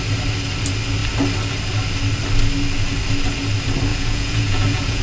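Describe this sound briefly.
Thin stream of water from a kitchen tap trickling into a stainless steel sink while a kitten drinks from it and paws at it, over a steady low hum.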